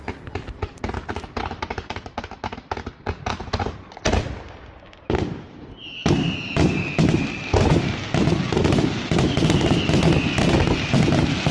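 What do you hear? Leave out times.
Aerial fireworks display: a quick run of crackling pops.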